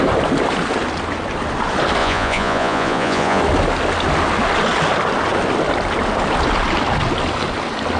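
Sea waves washing and swirling over shoreline rocks close by, a steady rush of surf, with wind rumbling on the microphone.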